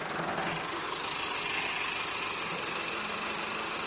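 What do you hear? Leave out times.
Massey Ferguson 385 tractor's four-cylinder diesel engine running steadily while the tractor is stuck in mud, a rear wheel spinning in the muck.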